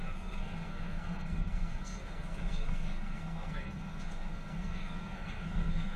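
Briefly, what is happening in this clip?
Tyne & Wear Metro electric train running at steady speed, heard from the driver's cab.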